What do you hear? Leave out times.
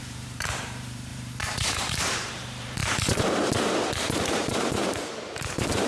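Consumer fireworks going off: comets launching and small aerial shells bursting in a run of sharp bangs.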